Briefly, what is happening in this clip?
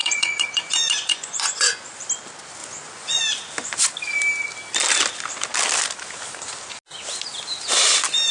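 A songbird calling outdoors, repeating a short chirping phrase with a level whistle several times.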